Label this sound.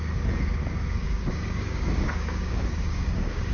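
locomotive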